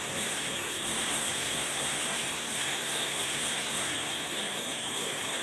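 Maruti Suzuki petrol fuel injectors pulsing rapidly on an injector cleaning and testing machine during a spray test: a steady mechanical chatter with spray hiss and a steady high tone.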